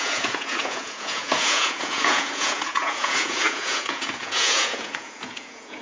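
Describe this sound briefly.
Handling noise as Eachine VR D2 box goggles are fitted onto a foam mannequin head: the strap and plastic shell rubbing and scraping on the foam, with a few light knocks.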